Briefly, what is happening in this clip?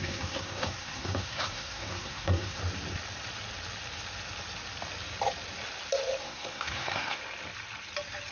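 Oil sizzling in a frying pan as mussels, seafood, garlic and chopped tomatoes cook, with scattered sharp clicks and knocks of utensils against the pan.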